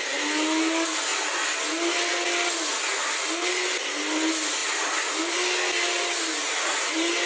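Angle grinder in a chop stand with an abrasive cut-off disc, cutting steel rod into short pieces: about six cuts in a row. The motor's whine drops under load during each cut and climbs back up between cuts.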